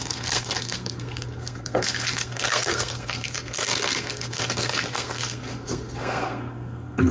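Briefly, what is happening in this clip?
Foil wrapper of a Disney Lorcana booster pack being torn open and crinkled by hand, a run of irregular crackling rustles.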